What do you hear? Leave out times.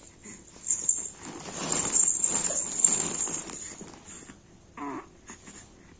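A baby's cooing and breathy play sounds.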